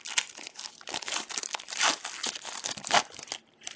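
Foil wrapper of a baseball card pack crinkling and tearing as it is ripped open and handled, a dense irregular crackle that thins out near the end.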